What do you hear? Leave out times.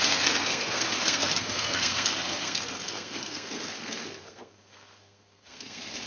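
N-scale model freight train running on the track, a dense fine rattle of small wheels on rail joints with the motor's whir.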